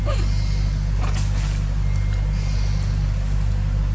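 A steady low mechanical hum, like a motor running at a distance, with a couple of faint rustles or clicks over it.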